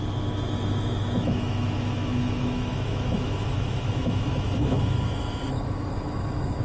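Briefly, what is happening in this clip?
Siemens SIBAS 32 IGBT VVVF traction inverter of a Class 333 electric multiple unit, its whine jumping up and down in pitch in steps as it changes modulation modes under power.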